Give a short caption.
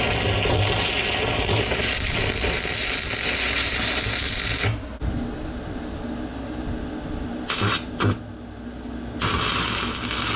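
A stick (arc) welder's electrode burning against steel, crackling and hissing in two runs.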